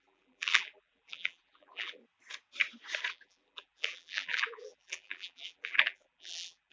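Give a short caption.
Pages of a thick paper textbook being flipped by hand: a quick, irregular series of short paper rustles and flicks.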